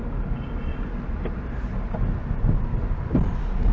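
Steady low rumble of a Hyundai car's engine and tyres heard from inside the cabin while driving in city traffic, with a few low thumps near the end.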